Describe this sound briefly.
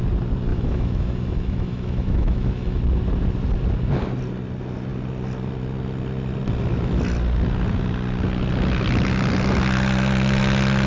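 Diesel motorcycle engine running on the move.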